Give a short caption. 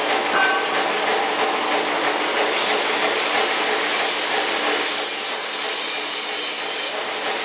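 Steady mechanical running noise: a hum of a few steady tones under a hiss.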